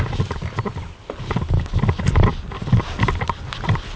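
Footsteps walking on concrete: a run of irregular low thuds, a few a second.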